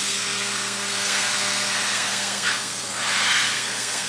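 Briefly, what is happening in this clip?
Hurco VMX30Di CNC mill's direct-drive spindle turning a 3/8-inch end mill at 12,000 rpm on a finishing pass in aluminum, a steady hum under the hiss of flood coolant spray.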